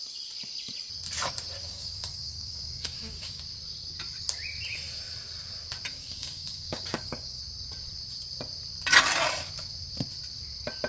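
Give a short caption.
Steel bricklaying trowel scraping wet mortar and tapping clay bricks as they are set.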